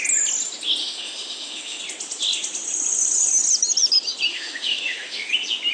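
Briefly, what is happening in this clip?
Birds chirping and singing in a continuous run of quick high notes, louder and quieter by turns.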